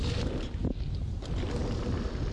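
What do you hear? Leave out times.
Wind buffeting the microphone of a mountain bike rider at speed on a dirt trail, with the tyres rolling on dirt and frequent knocks and rattles from the Propain Tyee mountain bike over bumps.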